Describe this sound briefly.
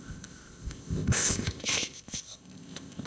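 Knocks and clatter of a long-handled landing net being picked up and handled in a small aluminum boat.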